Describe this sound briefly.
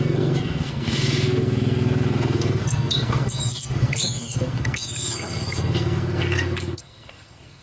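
A baby macaque gives several short, high-pitched calls that rise and fall sharply, over a steady low hum.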